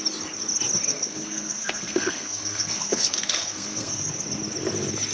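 Insect chorus of crickets or cicadas: a steady, high-pitched chirring trill. A sharp knock comes right at the start, with a few small clicks after it.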